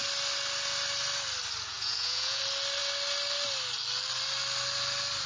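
A 100 V, 760 W electric angle grinder running free with no load, its motor whine steady and smooth. Its pitch dips and recovers twice, and near the end it begins to wind down.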